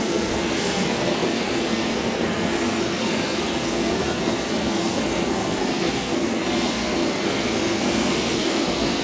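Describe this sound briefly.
Bed bug heat-and-steam treatment equipment running steadily: a constant machine hum under a loud, even hiss.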